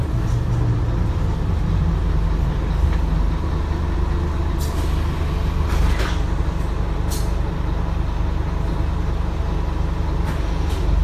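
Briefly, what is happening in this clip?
Scania N230UD double-decker bus heard from inside while under way: the diesel engine and driveline run steadily, with a whine that rises and falls as the bus speeds up and slows.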